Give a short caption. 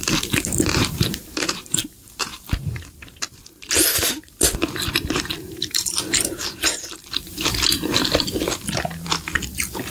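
Close-miked chewing of grilled hanwoo tomahawk steak and asparagus.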